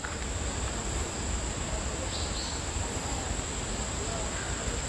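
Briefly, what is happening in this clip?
Insects trilling steadily at one high pitch.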